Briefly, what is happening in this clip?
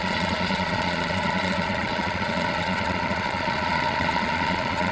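Motorcycle engine running steadily at cruising speed, heard from a camera mounted on the bike. It holds an even drone of several constant pitches throughout.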